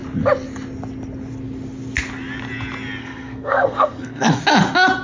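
A single sharp click about two seconds in, then a Joy For All robotic companion pup barking and yipping from its built-in speaker, several short barks in quick succession near the end.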